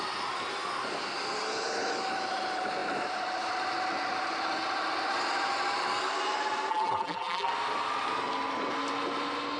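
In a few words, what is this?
electric bike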